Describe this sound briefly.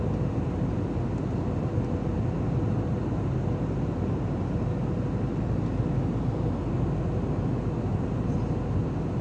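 Steady roar of a jet airliner cabin in flight, even throughout, with a faint constant tone running under it.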